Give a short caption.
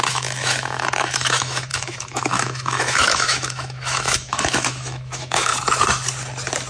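Wrapping or packaging being torn open and crinkled by hand, with close, crackly rips.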